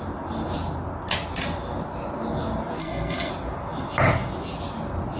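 Metal tongs clicking and knocking against a stainless steel pot as raw pork pieces are set in it: a few light clicks, then one louder clink with a short ring a little past four seconds in.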